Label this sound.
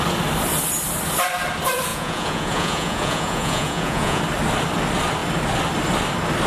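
truck engine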